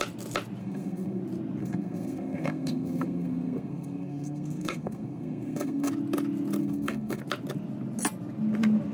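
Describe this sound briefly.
Chef's knife chopping savoy cabbage on a plastic cutting board.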